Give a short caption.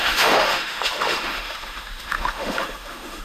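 A bamboo polo fish trap plunged into shallow pond water.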